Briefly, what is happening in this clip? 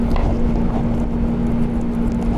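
Baked potatoes being squashed by hand in a metal muffin tin.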